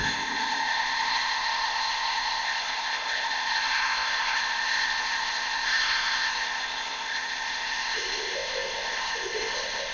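Milling machine with a Maritool half-inch end mill cutting through a weld bead and steel plate. It makes a steady whine with a hiss of chips being cut.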